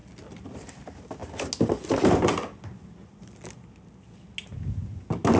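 Cardboard box being handled and moved aside: rustles and scrapes of the cardboard, a sharp click past the middle, and a louder rustle near the end.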